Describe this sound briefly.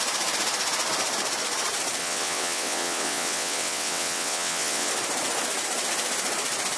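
CMV-22B Osprey's twin turboshaft engines and proprotors running, a loud steady turbine hiss and rotor noise.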